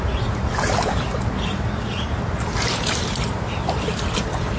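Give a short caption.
Shallow water splashing and sloshing as a person wades and reaches among rocks in the stream bed, with a few louder splashes, over a steady low rumble.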